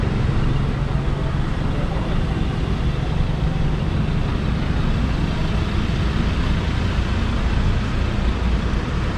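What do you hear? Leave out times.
City street traffic: cars running and passing along the road, a steady mix of engine hum and tyre noise.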